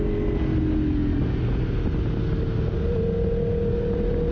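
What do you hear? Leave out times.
Sport motorcycle engine under way, its pitch climbing repeatedly as it accelerates and dropping back as it eases off, over a steady low rush.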